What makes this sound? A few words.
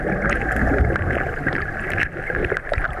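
stream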